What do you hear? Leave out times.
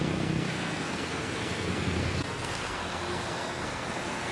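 Steady rush of heavy rain mixed with the rumble of jet airliner engines from planes landing in the downpour.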